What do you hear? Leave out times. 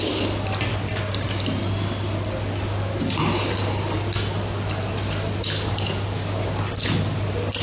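Wet squishing and clicking of rice and kadi curry being mixed by hand on a steel plate, with chewing. The sharp clicks come at irregular moments over a steady low hum.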